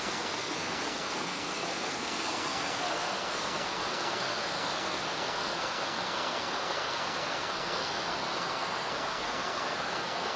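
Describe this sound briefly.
Waterfall pouring into a rock plunge pool: a steady, loud rush of falling water.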